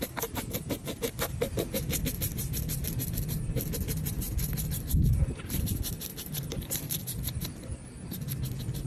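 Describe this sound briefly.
A handheld fish scaler scraping scales off a weakfish (gray trout) on a cutting board, in runs of quick rasping strokes with a few louder knocks. A steady low rumble runs underneath.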